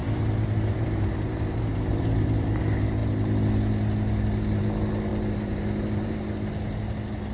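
Steady low engine drone from a small plane overhead, a hum of several fixed pitches that slowly fades toward the end.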